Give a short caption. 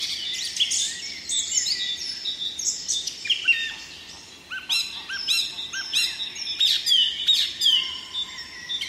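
Several small songbirds singing and calling over one another in quick chirps and trills.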